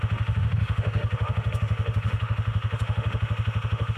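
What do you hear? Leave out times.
Dirt bike engine idling steadily close by, with an even, unchanging pulsing beat.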